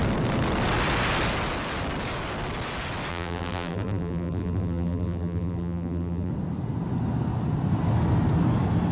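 Loud rumble from the controlled-demolition collapse of twin high-rise towers and the dust cloud that billows out after it. A hissing edge drops away about three and a half seconds in, leaving a low rumble that swells again near the end.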